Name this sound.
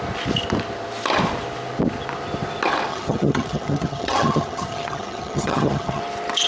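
tennis ball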